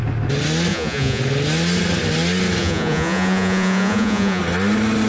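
Snowmobile engine running under throttle through deep snow, its revs rising and falling several times. A steady hiss comes in about half a second in.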